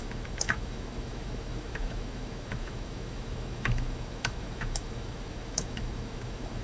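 Computer keyboard and mouse clicking: several sharp single clicks at irregular intervals, over a steady low electrical hum and hiss.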